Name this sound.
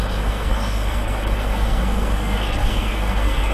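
background noise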